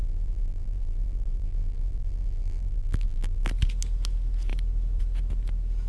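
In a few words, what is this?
pickup truck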